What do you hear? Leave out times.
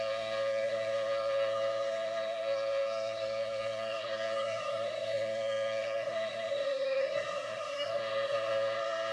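Federal Signal Thunderbolt 1000T civil defense siren sounding a steady, loud wail. Its rotator is broken, so the horn stays pointed one way and the sound holds even instead of sweeping louder and softer.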